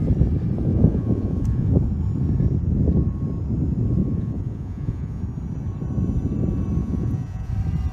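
Eachine EX4 brushless GPS quadcopter hovering and following overhead, its propellers making a steady buzz over a continuous low rumble.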